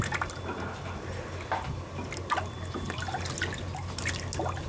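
Water splashing and dripping in a plastic wash bin as hands rinse mud-covered photo prints, with irregular small splashes and drips over a steady low hum.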